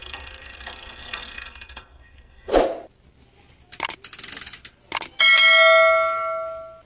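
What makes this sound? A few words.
bicycle freewheel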